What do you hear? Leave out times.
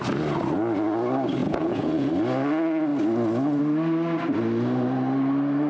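Citroën DS3 rally car engine revving hard, its pitch climbing and dropping through gear changes and lifts for corners.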